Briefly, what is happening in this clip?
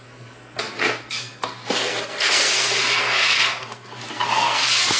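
Corrugated cardboard mailer box being opened and handled: the lid and sides scraping and rubbing in irregular stretches, with scattered sharp clicks and knocks.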